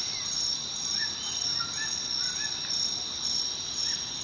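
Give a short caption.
Short, scattered bird chirps over a steady, high-pitched insect drone.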